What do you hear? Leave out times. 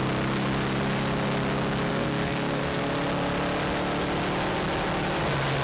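VW Beetle rally car's engine under hard load, heard from inside the car on a gravel road.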